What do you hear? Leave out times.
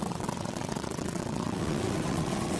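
A procession of motorcycles, mostly cruisers, riding past one after another with a steady rumble of engines.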